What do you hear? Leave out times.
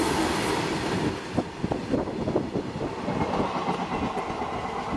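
Long freight train of covered wagons, hauled by an electric locomotive, passing close at speed.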